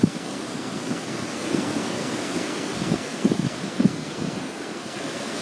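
Typhoon wind rushing steadily and buffeting the phone's microphone, with a few short low thumps about midway.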